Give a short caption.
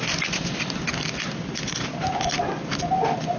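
A paper cupcake liner crinkling and tearing as it is peeled off a hardened disc of dalgona honeycomb candy, in irregular small crackles and snaps.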